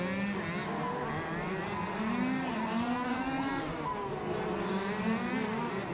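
Several large-scale RC F1 cars' two-stroke petrol engines revving up and down as they race. Their pitches rise and fall and overlap over a steady low drone.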